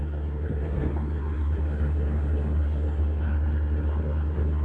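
Steady low rumble of a car on the move, engine and road noise.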